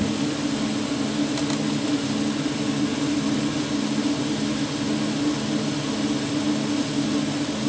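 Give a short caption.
A steady mechanical hum holds throughout.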